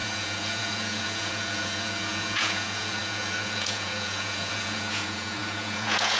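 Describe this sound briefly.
Steady electrical hum.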